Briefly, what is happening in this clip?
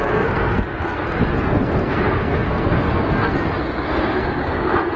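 Jet engines of a fighter formation, F-35 and F-16s, flying past.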